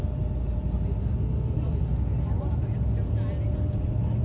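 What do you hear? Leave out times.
Coach bus driving at road speed, heard from inside the cabin: a steady low engine and road rumble.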